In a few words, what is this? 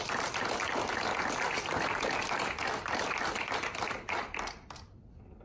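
audience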